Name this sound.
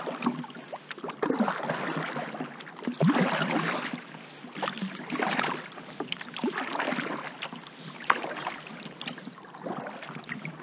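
kayak paddle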